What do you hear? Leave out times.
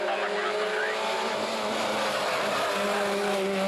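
Peugeot 106 hill-climb car's four-cylinder engine pulling hard at high revs, its pitch holding steady for long stretches.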